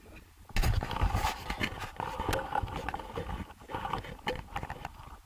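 Rustling and handling noise on a handheld action camera, with sharp clicks about two and a half seconds in and again near the end.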